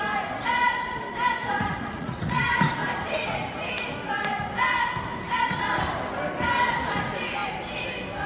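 Basketball game play on a hardwood gym floor: the ball being dribbled and sneakers squeaking in short repeated chirps, with indistinct voices, all echoing in a large gym.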